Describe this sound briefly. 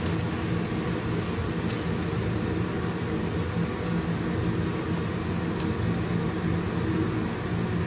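Goat meat cooking in a wok of spice paste with a little water: a steady low sizzle and simmer.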